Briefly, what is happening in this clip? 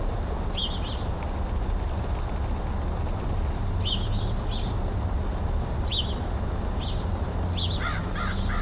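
American crows cawing: scattered short calls throughout.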